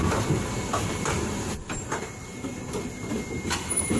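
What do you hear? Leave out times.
Fully automatic N95 cup mask machine running.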